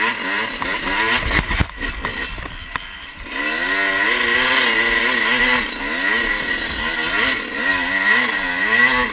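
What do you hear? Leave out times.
Dirt bike engine heard from on the bike, revving up and down with the throttle over a rough trail, its pitch rising and falling constantly.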